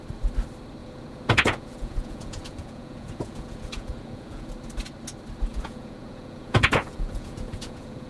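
Pool balls clacking in two short bursts, about one and a half seconds in and about six and a half seconds in. The second burst is a stop shot: the cue ball strikes the object ball and stops in its place.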